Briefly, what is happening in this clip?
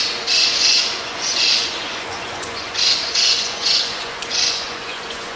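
Small birds chirping in short, buzzy, high-pitched bursts, often two or three in quick succession with pauses between, over a faint steady hum.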